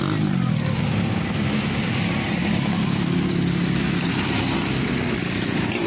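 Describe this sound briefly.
A 200cc Honda Supra motorcycle engine running with a lumpy, chopping exhaust note that sounds like a helicopter.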